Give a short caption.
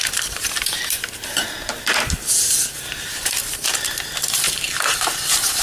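Sheets of wax paper and cardstock rustling and crinkling as they are handled, with several sharp clicks scattered through.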